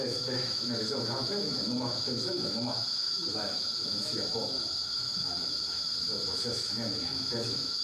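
Night insects, such as crickets, trilling in one steady, continuous high-pitched drone, with people talking indistinctly underneath.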